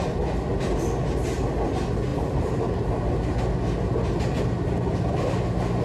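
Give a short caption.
Electric commuter train heard from inside the car while running at speed: a steady rumble and hum of the wheels and motors on the track, with scattered irregular clicks from the wheels on the rails.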